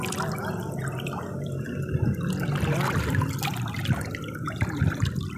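Small splashes and lapping of shallow water as a hooked needlefish thrashes at the surface on a fishing line, with scattered light drips and clicks.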